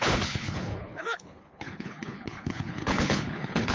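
Gunfire in a firefight: many loud shots in quick, uneven succession, some bunched into bursts, with a short lull about one and a half seconds in.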